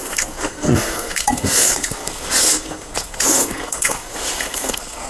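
Close-up eating sounds: two people chewing and biting mouthfuls of rice and fish-fragrant shredded pork, with scattered small clicks and crackles as chopsticks scrape and tap glass rice bowls.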